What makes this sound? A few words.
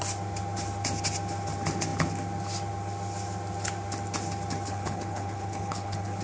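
machinery hum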